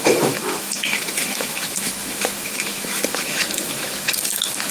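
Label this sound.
cat chewing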